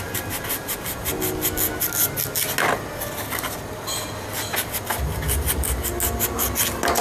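Kitchen knife cutting and scraping at the fibrous skin of a palmyra palm fruit: a run of short rasping strokes, with two louder ones about two and a half seconds in and near the end.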